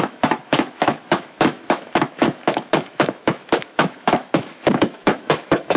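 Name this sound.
headboard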